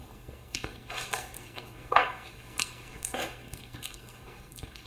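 Close-miked chewing of sushi and fried stuffed jalapeno: irregular wet mouth clicks and smacks, a few each second.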